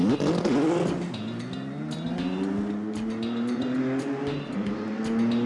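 Two-seat IndyCar race car engine blipped up and down in quick revs, then pulling away with its pitch climbing steadily as it accelerates.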